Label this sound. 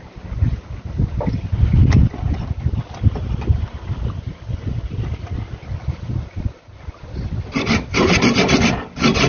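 knife scraping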